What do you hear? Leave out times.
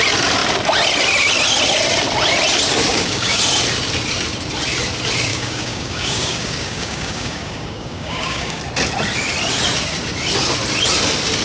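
Traxxas Slash 4x4 RC truck's electric motor and geartrain whining at speed, surging and easing off again and again with the throttle.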